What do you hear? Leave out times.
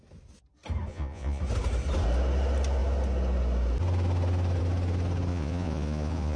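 A few light handling clicks.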